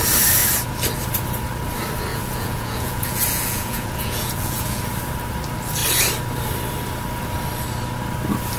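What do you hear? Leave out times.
Hands and sleeves rubbing and brushing, with several sharp slaps and claps of the hands, as a person signs in American Sign Language, over a steady electrical hum and hiss from the microphone.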